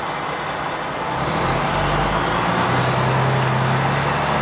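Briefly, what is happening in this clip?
Truck engine heard from inside the cab, running steadily.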